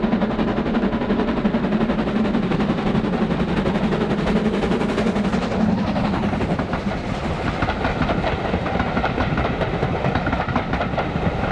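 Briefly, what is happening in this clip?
BR Standard Class 4 tank steam locomotive working hard with a passenger train, its exhaust running as a dense continuous chuff as it approaches.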